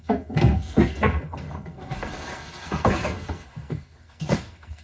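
Axes and handles knocking against the plywood walls and floor of a wooden shipping crate as they are rummaged and lifted out: a quick run of wooden knocks in the first second and a half, a stretch of rustling about two seconds in, and a few more knocks later.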